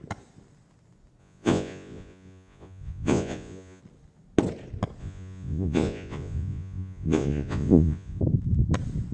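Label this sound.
firework cake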